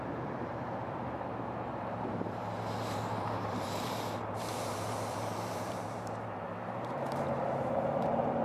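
Steady low hum of port machinery and the docked bulk carrier across the water. A hiss comes in about two and a half seconds in and lasts roughly three seconds.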